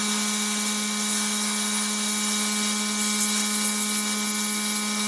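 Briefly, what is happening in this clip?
Sandblasting cabinet in use.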